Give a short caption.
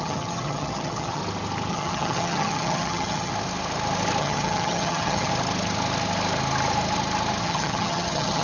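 Motor launch's engine running steadily at low speed, with water rushing and splashing along the hull.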